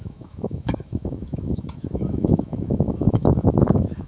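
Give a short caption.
Tennis rally.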